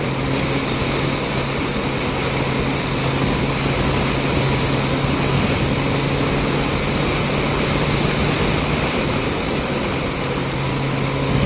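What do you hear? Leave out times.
Suzuki GSX-S1000GT's inline-four engine running steadily at cruising revs under a constant rush of wind and road noise.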